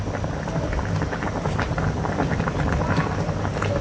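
Pork broth with pechay boiling in a pan, a dense, even run of small bubbling pops.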